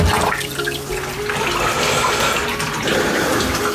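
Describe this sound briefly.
A stream of water from a hose splashing over live rock in a tub of water, rinsing it clean.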